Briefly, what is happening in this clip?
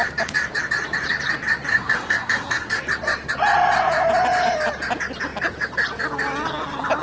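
Farm poultry flock calling, mainly chicken-like clucking.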